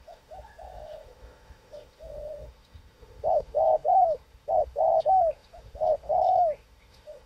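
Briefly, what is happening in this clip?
A dove cooing in bouts of several quick coos, four bouts in all, with thin chirps of other small birds in the background.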